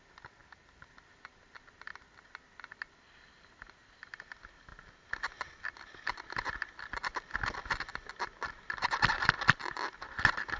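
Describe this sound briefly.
Skis scraping and chattering over packed snow during a descent, heard through a body-worn camera, with many sharp scrapes and knocks.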